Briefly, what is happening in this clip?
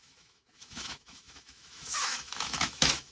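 Thin foam packing wrap and a plastic bag rustling and crinkling as they are pulled off an electric guitar.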